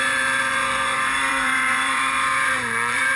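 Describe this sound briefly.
Polaris RMK snowmobile engine running under throttle.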